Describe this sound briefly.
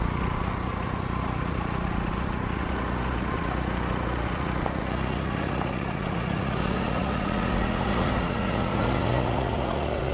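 Kubota RTV500 utility vehicle's engine running steadily as it drives off.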